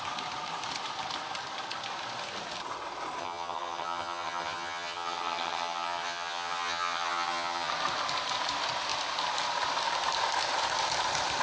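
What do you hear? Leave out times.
Heljan Class 27 model locomotive's DCC sound decoder, through a 27mm bass-enhanced speaker, sounding its two-tone horn.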